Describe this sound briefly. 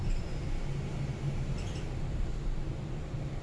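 New Flyer city bus heard from inside the passenger cabin while riding: a steady low engine and drivetrain drone that rises and falls as the bus speeds up and slows.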